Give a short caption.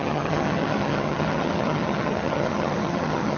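Steady rush of a rocky mountain creek, its water running white over stones in the canyon below.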